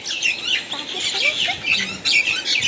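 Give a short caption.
A flock of birds chirping and chattering over each other, many quick overlapping calls.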